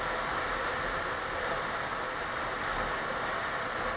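Steady rush of wind and road noise from a motorcycle riding along, picked up by a helmet-mounted camera, with one brief click near the end.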